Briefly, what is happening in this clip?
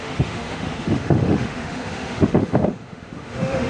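A road vehicle driving, with steady engine and road noise and several short louder spikes.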